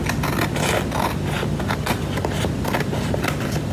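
Scissors snipping through scrapbook paper: a run of faint, uneven snips trimming a thin overhanging strip off the edge.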